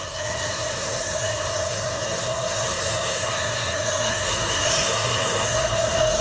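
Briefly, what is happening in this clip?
WestJet Boeing 787 Dreamliner's turbofans on final approach and landing: a steady jet whine and hiss with one held tone, growing louder as the airliner comes in over the runway.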